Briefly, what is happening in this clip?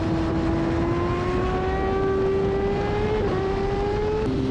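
Kawasaki Ninja ZX-10R's inline-four engine pulling through the gears under way.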